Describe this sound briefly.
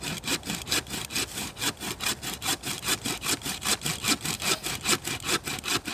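Homemade folding bucksaw cutting through a fallen log, with quick, even back-and-forth strokes of the blade rasping through the wood.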